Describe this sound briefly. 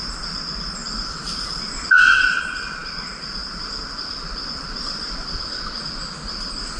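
Single whistled tinamou call notes.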